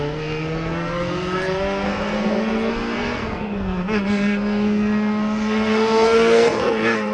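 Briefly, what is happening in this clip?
Honda Civic EG6 Group A touring car's 1.6-litre four-cylinder racing engine. The engine note climbs and falls through gear changes as the car comes closer.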